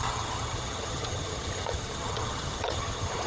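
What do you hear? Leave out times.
A few faint, sharp clicks and knocks from a Stihl chainsaw being handled while its engine is off.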